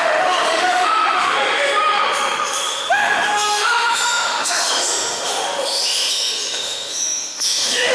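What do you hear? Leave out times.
A basketball bouncing on a gym floor during play, with players' indistinct shouting and chatter throughout. Everything echoes in a large hall.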